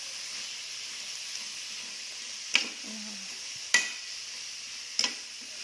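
Jengkol slices sizzling in a little oil in a wok while a metal spatula stirs them. Three sharp clinks of the spatula against the pan come near the middle, each about a second apart.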